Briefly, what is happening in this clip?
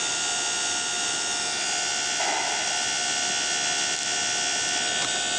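Small electric pump on a model tanker trailer whining steadily as it pumps water out through a hose.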